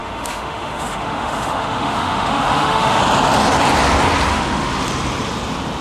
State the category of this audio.
Soundscapes > Urban